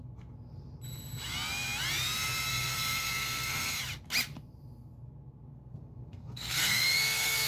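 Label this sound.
power drill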